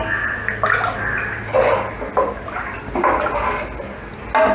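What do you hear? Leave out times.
Spatula stirring rice, moong dal and water in a pressure cooker pot.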